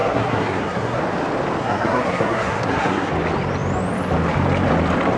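Seawater surging and rushing through a narrow gap between mussel-covered rocks: a loud, steady roar of surf and foam.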